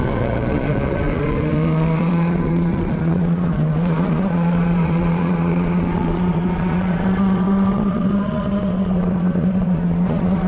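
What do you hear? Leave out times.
Racing kart engine heard onboard at full throttle.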